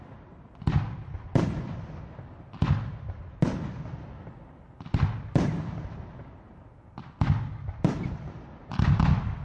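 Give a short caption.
Aerial fireworks firing and bursting one after another.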